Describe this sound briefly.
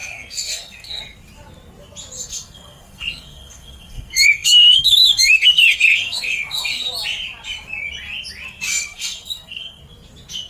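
Oriental magpie-robin (kacer) singing in four loud bursts of fast, varied notes, with softer calls between them.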